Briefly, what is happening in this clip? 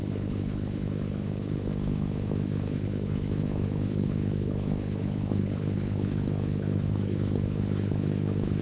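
Steady electrical mains hum on an old film soundtrack: one unchanging low drone with a stack of evenly spaced overtones, slowly getting louder.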